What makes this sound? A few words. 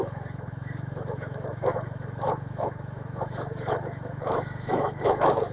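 dog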